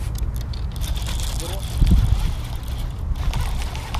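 Wind noise on the microphone, a steady low rumble that swells briefly about two seconds in, with faint voices in the background.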